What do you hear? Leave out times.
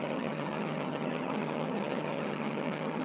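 Mahindra combine harvester running steadily as it cuts ripe paddy, a loud, even drone of engine and machinery with no breaks.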